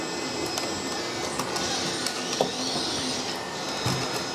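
Light rubbing and a few small clicks as a length of EL wire is pulled through a channel in a 3D-printed plastic model, over a steady background hum. A few sliding high-pitched squeaks come and go in the middle.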